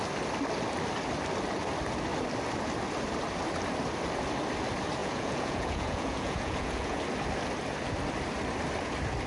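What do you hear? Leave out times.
Swollen, muddy stream rushing over rock ledges in small cascades, a steady, unbroken rush and splash of water.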